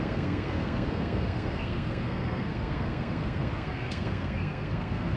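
Steady low outdoor rumble of wind buffeting the microphone over city traffic, with a few faint short high chirps about two and four seconds in.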